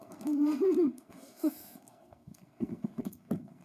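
A closed-mouth 'mm' whimper that wavers up and down in pitch, then a short hiss of breath, then a few small mouth clicks and smacks near the end: someone reacting to very sour candy in the mouth.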